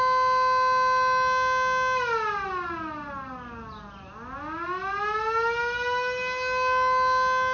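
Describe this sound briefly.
Vixen Horns siren wailing.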